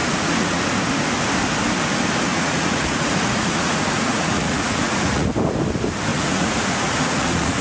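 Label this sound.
wind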